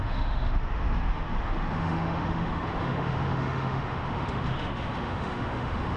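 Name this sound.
fish splashing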